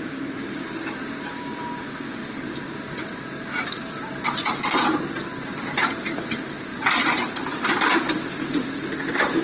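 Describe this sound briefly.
Hitachi excavator's diesel engine running steadily.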